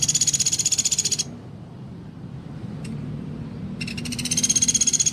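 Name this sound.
woodpecker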